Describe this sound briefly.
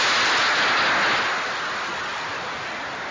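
Audio from a camera riding on a G72-powered model rocket.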